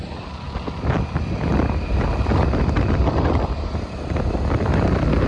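Wind buffeting the microphone of a phone held on a moving motorcycle, a loud, gusty low rumble mixed with the motorcycle's running and road noise.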